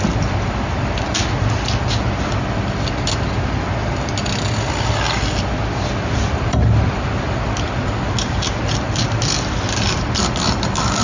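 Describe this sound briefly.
Knife work on a conger eel on a wooden cutting board as it is opened.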